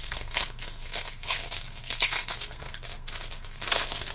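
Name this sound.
card wrapper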